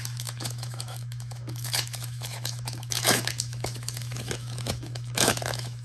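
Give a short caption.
Crinkling of a foil trading-card pack wrapper being handled and turned over.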